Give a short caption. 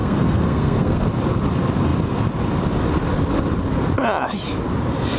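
Yamaha Factor 150 single-cylinder motorcycle engine running steadily under way, mixed with wind rushing over the microphone. The sound holds steady throughout.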